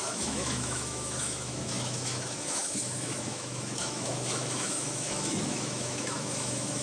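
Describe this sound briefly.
Electric pan mixer and belt conveyor of a concrete-block line running together, a steady machine hum under the churning of damp sand-cement mix.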